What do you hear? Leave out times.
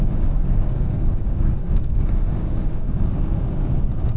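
Steady low rumble of a bus's engine and road noise heard from inside the moving bus.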